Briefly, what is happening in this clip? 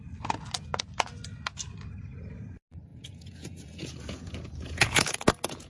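Hard plastic toys cracking and crunching under a slowly rolling car tyre: a few clusters of sharp snaps.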